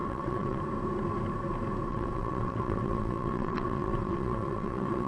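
Mercedes-Benz CLA250e plug-in hybrid running flat out at its top speed of about 240 km/h, heard inside the cabin: a steady drone of the four-cylinder petrol engine held at constant revs with road and wind noise. A faint click comes about three and a half seconds in.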